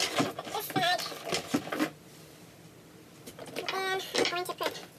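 A woman's low voice speaking in two short stretches, the words too indistinct to make out, over brief knocks and rustles of handbags being set on wooden shelves.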